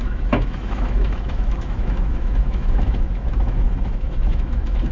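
Vehicle driving slowly over a rough dirt track: a steady low engine and tyre rumble with frequent clicks and knocks from the bumpy ground, and a sharper knock about half a second in.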